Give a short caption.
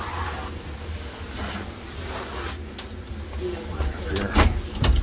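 Clicks and knocks of people moving about inside an RV, over a low rumble of camera handling.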